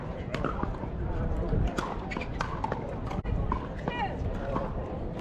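Pickleball paddles hitting a plastic ball: a string of irregular sharp pops over background voices.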